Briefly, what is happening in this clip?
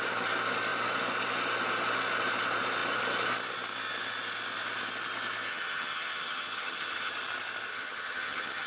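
Bench grinder running steadily while a steel lawnmower blade is pressed against its abrasive wheel, giving a continuous grinding hiss as the cutting edge is sharpened.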